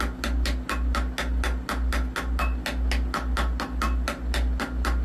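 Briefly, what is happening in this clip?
Repeated sharp tapping on a glittered 20 oz tumbler and the arm it is mounted on, knocking the excess glitter off.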